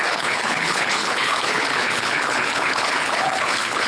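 Audience applauding, a steady dense clapping that holds at an even level.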